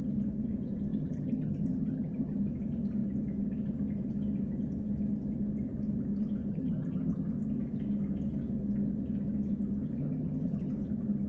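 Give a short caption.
Water running steadily through a rack of fish tanks, over a constant low hum.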